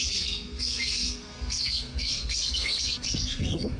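Birds calling over and over in quick repeated bursts, several a second, over a low steady rumble; a short, louder, lower sound comes just before the end.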